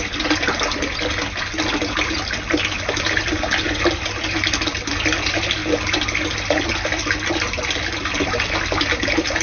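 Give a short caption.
Water running and splashing steadily into a plastic koi tub, an even, unbroken rushing sound.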